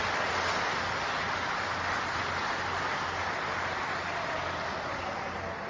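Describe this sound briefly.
Audience applauding: dense, steady clapping that slowly dies down.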